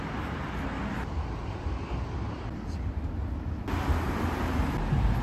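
City street traffic: a steady rumble of cars passing on the road, with the sound changing abruptly about a second in and again near four seconds.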